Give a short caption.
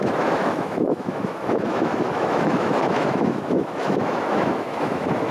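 Footsteps crunching through snow at a walking pace, a steady run of soft impacts, with wind on the microphone.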